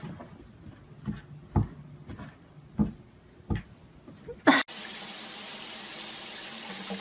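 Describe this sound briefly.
Irregular light taps and knocks of a cat's paws striking a cardboard box.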